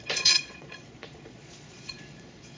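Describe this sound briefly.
Metal pipe of a hydrophone mount clinking and ringing as cables are fed through it, the cable rubbing and knocking against the tube.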